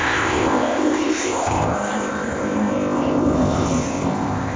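BMW M135i (F21), turbocharged straight-six, accelerating away hard. The engine note climbs and drops at each upshift, about two seconds in and again about four seconds in.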